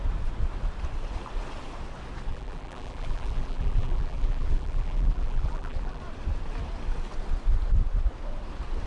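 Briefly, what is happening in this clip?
Strong, gusty wind buffeting the microphone in a low rumble, over the wash of choppy water.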